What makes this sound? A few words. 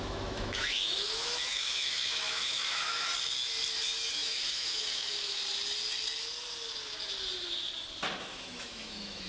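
angle grinder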